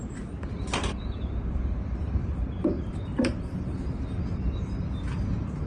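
Two sharp knocks about half a second apart, the loudest sounds, after a brief scrape or rustle about half a second in, with a faint click later, over a low steady hum: hard objects being handled and set down.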